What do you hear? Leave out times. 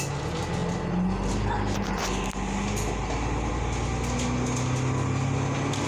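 Inside an Alexander Dennis Enviro500 MMC double-decker bus.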